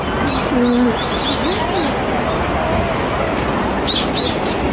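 Small birds chirping in quick high bouts, about half a second in and again near the end, with a brief low hooting note about a second in.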